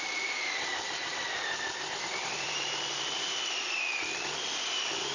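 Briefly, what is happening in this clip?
Cummins ISX Gen 2 inline-six diesel engine running bare on a floor stand.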